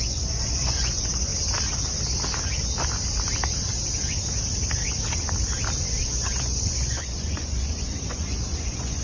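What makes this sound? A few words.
cicadas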